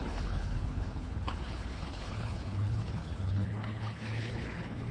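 Steady low rumble with a hiss over it, and a single sharp click about one and a half seconds in.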